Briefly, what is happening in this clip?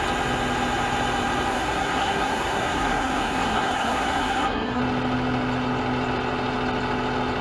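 An engine running steadily at a constant speed.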